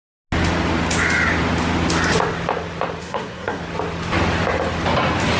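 A kitchen knife chopping on a wooden cutting board, about ten quick knocks in a row, over a steady low hum. A crow caws once about a second in.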